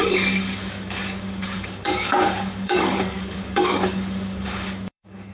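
A metal spatula scrapes and turns flattened rice (poha) frying in oil in a kadhai on medium-to-high heat. Sharp scraping strokes come every second or so over a light sizzle. The sound breaks off briefly near the end.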